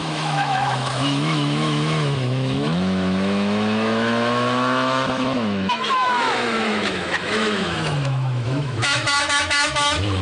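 Peugeot 106 rally car engines revving hard, the pitch climbing and dropping through gear changes, with tyre squeal as a car slides through a hairpin. Near the end the engine stutters rapidly, about six pulses a second.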